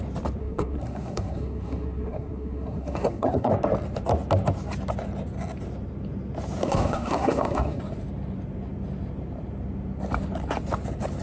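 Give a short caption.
Cardboard box of a die-cast model car being handled and opened by hand: scattered scrapes, taps and fingernail scratching at the box's sealed end.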